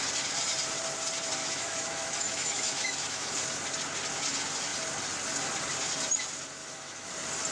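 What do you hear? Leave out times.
Tractor engine running steadily while pulling a rotary hay rake raking cut alfalfa, with the rake working in the mix and a steady whine running through.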